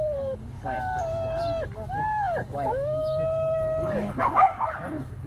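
Huskies howling: a series of long, steady howls about a second each, often starting with a glide in pitch, with two dogs overlapping at times. A short, louder outburst comes near the end.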